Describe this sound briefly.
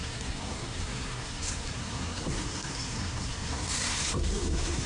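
Bacon-wrapped chicken drumsticks sizzling steadily on a gas grill's grates.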